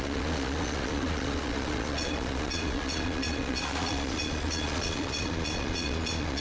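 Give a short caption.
Small diesel shunting locomotive Kö 5049 running along the track: its engine gives a steady drone.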